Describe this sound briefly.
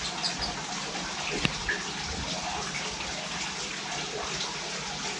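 White-rumped shama (murai batu) calling sparsely over a steady background hiss.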